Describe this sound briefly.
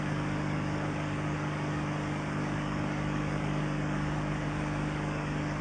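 Steady electrical mains hum, a low buzz of several even tones, over a constant hiss, the noise floor of an old analogue video recording. Nothing else stands out.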